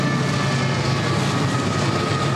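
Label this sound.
freight train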